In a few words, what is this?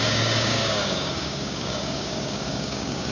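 brush cutter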